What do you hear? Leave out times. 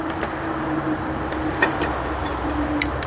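Silver granules and a metal spoon clinking as the granules are spooned from a plastic tub into a graphite mold. It comes as a few scattered small clicks.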